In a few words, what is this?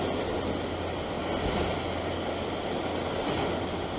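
ocean surf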